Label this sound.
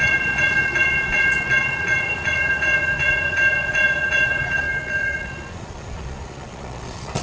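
train horn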